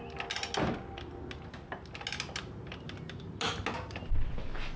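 Torque wrench ratcheting in short runs of clicks as the pitch stop's rear bolt is torqued down, with one sharper click about three and a half seconds in. Dull handling noise near the end.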